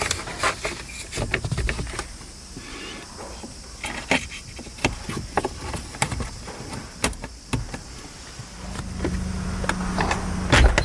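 Plastic clicks, taps and scrapes as a new cabin air filter is slid into a Toyota Prius's filter housing and its cover is clipped back in place. A low hum comes in late, and near the end there is a loud sharp click as the glovebox is shut.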